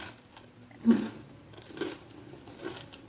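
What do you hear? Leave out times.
Baked chicken and cheese bread being pulled apart by hand: a faint series of short, soft crackles and rustles from the crust and crumb.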